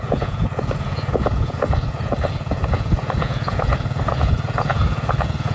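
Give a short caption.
A ridden horse's hooves striking dry dirt in a quick, continuous run of hoofbeats, over a steady low rumble.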